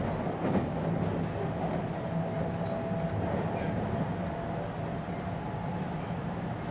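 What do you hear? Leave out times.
521 series electric train running at speed, heard from inside its motor car: a steady running rumble with a low hum from the running gear.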